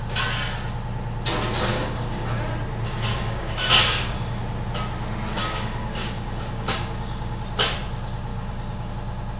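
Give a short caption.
Construction machinery's engine running steadily, with irregular metallic clanks and knocks as a triangular steel frame is fitted into place.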